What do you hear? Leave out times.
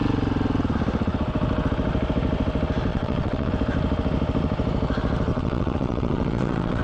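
Single-cylinder KTM 690 motorcycle engine running steadily under way on a dirt trail.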